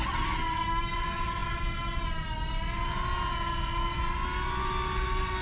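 Small Millennium Falcon-shaped toy quadcopter drone's propellers and motors spinning up to lift off, then holding a steady high-pitched whine that wavers slightly in pitch as it flies.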